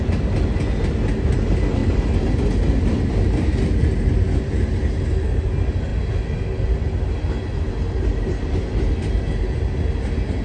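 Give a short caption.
Norfolk Southern coal train's hopper cars rolling steadily past: a continuous heavy rumble with wheels clicking over the rail joints and a faint high whine from the wheels.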